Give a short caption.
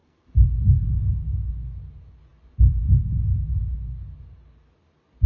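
Deep, slow booms in the performance soundtrack.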